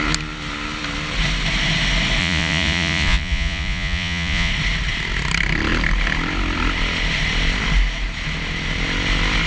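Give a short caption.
Dirt bike engine revving up and down while riding, its pitch rising and falling again and again as the throttle is worked, under a heavy steady rush of noise.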